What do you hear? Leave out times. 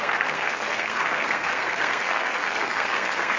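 Concert audience applauding, a steady, dense clapping that holds at the same level throughout.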